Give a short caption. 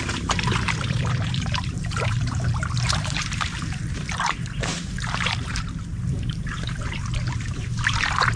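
Pond water trickling and splashing as weeds and duckweed are pulled out by hand, with many small splashes and drips throughout. A low steady hum runs underneath.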